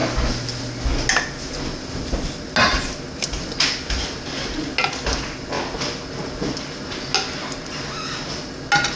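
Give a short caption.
Scattered clinks and knocks of a plate and utensils against a skillet as seared pork chops are slid back into a pan of sauce.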